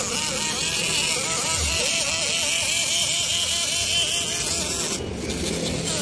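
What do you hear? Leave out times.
Power-folding car side mirror motor buzzing with a wavering whine.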